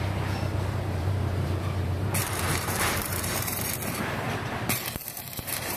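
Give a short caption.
Stick arc welding on iron rod: the electrode's arc crackles and sizzles over a steady low hum.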